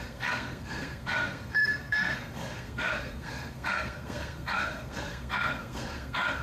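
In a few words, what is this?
breathing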